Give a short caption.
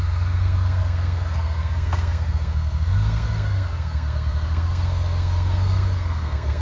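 Lifted Jeep Wrangler TJ engine running at low revs as it crawls over rocks and ruts, the pitch wandering up and down as the throttle is worked.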